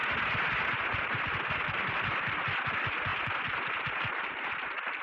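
Studio audience applauding, heard on an old 1940s radio broadcast recording; it dies down near the end.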